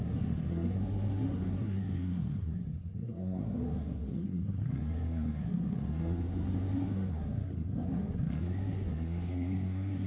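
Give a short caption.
Yamaha WR155 dirt bike's single-cylinder four-stroke engine revving up and down over and over as it is ridden.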